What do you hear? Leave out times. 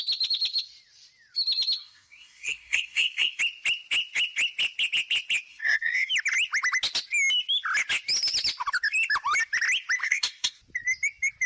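White-rumped shama (murai batu) singing loudly in a lure recording.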